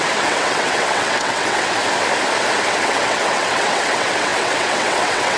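Waterfall pouring down a rock face into a rocky stream: a steady rush of falling and splashing water.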